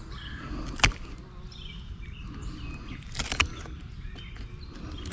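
Pliers cracking and snapping through the bone of a large sheepshead's jaw: one sharp crack about half a second in, then two quick doubled cracks. Birds chirp faintly behind.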